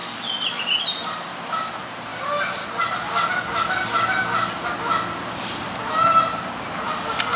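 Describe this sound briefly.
Canada geese honking.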